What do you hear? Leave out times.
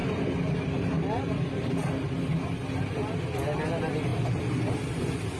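Train running along the track: a steady rumble with a few sharp clacks, heard from inside the carriage, with people talking in the background.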